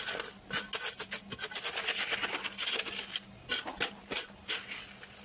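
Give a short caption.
Steel spade scraping and crunching through gravel and crushed stone, with many rapid clicks of stones, in several spells of work with short pauses between.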